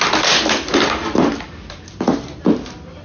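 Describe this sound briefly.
Laptop being crushed under high heels: repeated sharp cracks and heel strikes on its plastic casing and screen layers, with some longer stretches of crackling between the strikes.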